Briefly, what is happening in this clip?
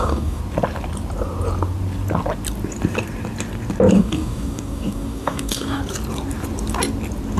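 A person eating close to the microphone: chewing and biting food, with many small wet mouth clicks.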